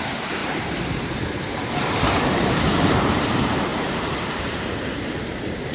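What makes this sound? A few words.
surf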